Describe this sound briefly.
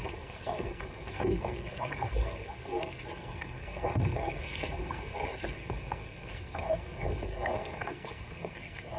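Water lapping and splashing against the hull of a tandem sea kayak as it moves through light chop, with paddle splashes and drips.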